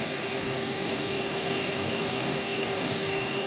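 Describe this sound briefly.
Steady running of CNC router workshop machinery: a motor drones with one constant tone over an even hiss, with no change in speed.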